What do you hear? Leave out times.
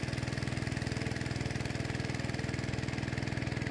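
Small engine running steadily at a constant speed, a continuous hum that never changes pitch.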